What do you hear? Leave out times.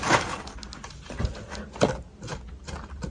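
A person chewing food close to the microphone: faint mouth and chewing sounds with scattered soft clicks and short crunches.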